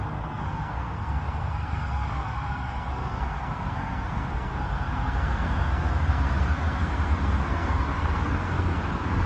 Anykščiai, Lithuania, noisy crossroads
traffic in crossroad at the bus station